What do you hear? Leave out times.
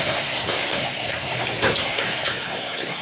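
Small, irregular clicks and smacks of people eating with their hands: lips smacking and fingers picking at fish over a faint steady hiss.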